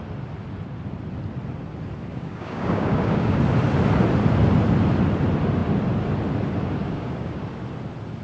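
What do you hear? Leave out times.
Ocean waves washing ashore.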